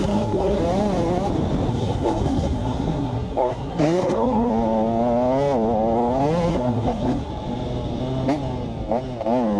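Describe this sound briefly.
2011 KTM 150 XC two-stroke single-cylinder dirt bike engine running loud, revving up in rising sweeps and dropping back again and again as the throttle is worked and the gears are shifted.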